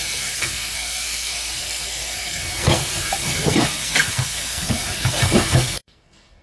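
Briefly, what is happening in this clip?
Tap water running steadily into a stainless steel bowl while hands rub and squeeze wet loofah sponges.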